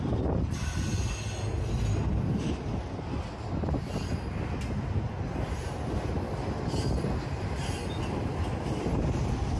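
Double-stack intermodal well cars of a freight train rolling past close by: a continuous rumble of steel wheels on rail, with a few sharp knocks from the cars.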